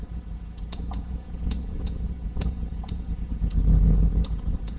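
Computer mouse clicking, about eight sharp clicks at irregular spacing, over a low steady hum, with a brief low rumble about four seconds in.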